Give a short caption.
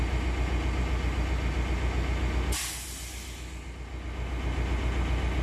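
Commuter train's diesel locomotive idling with a steady low rumble.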